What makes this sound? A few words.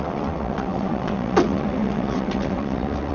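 car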